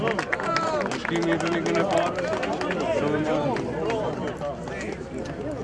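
Several voices talking and calling out close to the microphone, overlapping, with scattered sharp clicks; the voices fade somewhat near the end.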